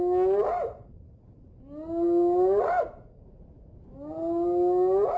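Spotted hyena whooping: three calls about two seconds apart, each a long low note that rises in pitch and swoops up sharply at its end.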